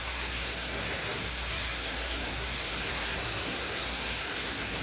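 Well water streaming out of a Hudson float valve at the top of a plastic storage tank and splashing onto the tank's bottom, a steady rushing hiss: the float valve is open, filling the tank.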